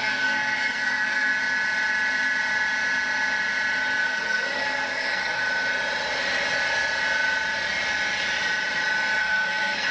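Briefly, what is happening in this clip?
Ross HSM-105 high-shear mixer/emulsifier on a 5 HP, 3475 rpm electric motor, running steadily in the empty stainless kettle with a high-pitched whine.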